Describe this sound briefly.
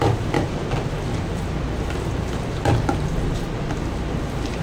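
A hand kneading and squishing a thick spice-and-gram-flour paste against a steel plate, a soft wet mixing sound.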